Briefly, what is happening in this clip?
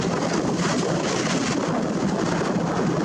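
Hydraulic excavator's diesel engine running steadily under load while its bucket tears into the building, with continual crunching, scraping and clattering of sheet metal and debris.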